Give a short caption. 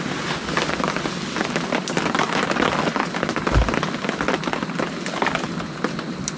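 Rain drumming on a camping tarp.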